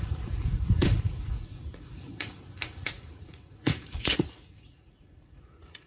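Dry sticks and twigs cracking and snapping by hand, with rustling of dry leaf litter; about six sharp snaps, the loudest a little over half a second in and about three and a half seconds in, after which it goes quiet.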